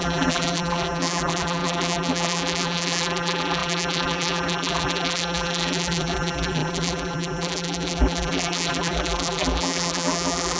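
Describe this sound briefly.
Ocean surf breaking and washing up the sand around the rocks of a jetty, a steady rush that swells and eases with the waves.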